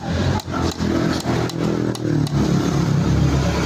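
Hammer tapping a socket used as a drift about seven times, uneven blows, driving a needle bearing into a Bajaj RE rear hub. Under it a motorcycle engine runs steadily, growing louder about three seconds in.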